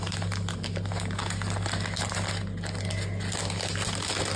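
Crinkling and rustling of a clear plastic packet as hands handle and peel small sticker pieces, irregular and fidgety. It eases off briefly in the middle, then picks up again near the end.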